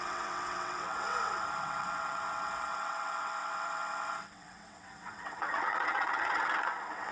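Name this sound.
model locomotive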